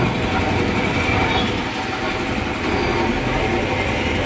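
Gati 1 HP single-piston air compressor, its pump belt-driven by a Godrej electric motor, running steadily under test and drawing air strongly through its intake filter.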